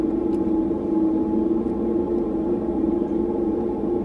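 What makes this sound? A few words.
machine hum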